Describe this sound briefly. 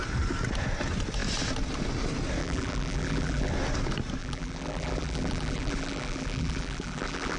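Wind buffeting an action camera's microphone as a mountain bike rolls fast down a dirt and rock singletrack, with tyre noise and many small rattles and knocks from the bike over the rough trail.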